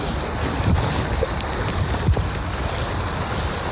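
Strong wind buffeting the phone's microphone over a rough, breaking sea, with a couple of short low thumps about a second in and again past two seconds.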